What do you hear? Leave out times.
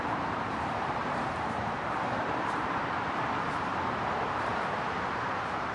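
Steady, continuous noise of M27 motorway traffic, a close, unbroken rush of tyres and engines.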